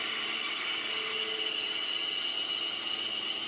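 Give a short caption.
Band saw running and cutting through a wooden board along a curved outline, a loud steady whine with the buzz of the blade in the wood, in several stretches with brief breaks.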